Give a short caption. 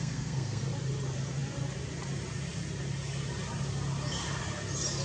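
A steady low engine hum.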